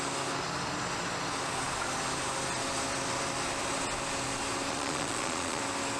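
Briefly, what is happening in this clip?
Caterpillar C7 diesel engine running with its PTO-driven hydraulic pump powering a Hiab 122B2 knuckleboom crane as the boom unfolds and lifts.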